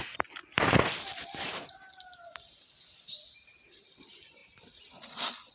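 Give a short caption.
Granular fertilizer being scooped and scattered by hand from a plastic bucket: short gritty rustles.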